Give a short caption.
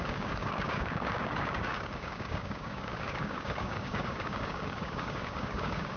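Motorboat underway: a steady mix of engine, water rushing past the hull and wind on the microphone.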